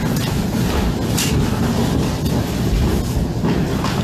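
Room background with small handling noises, a few light clicks and knocks, and one sharper click about one and a half seconds in.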